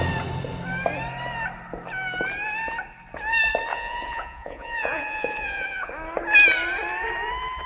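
Newborn Labrador Retriever puppies crying: a run of about half a dozen high, thin squeals, each drawn out for about a second and bending up and down in pitch, the loudest about six and a half seconds in.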